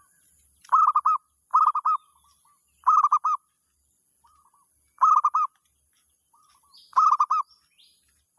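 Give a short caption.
Zebra dove (perkutut) cooing.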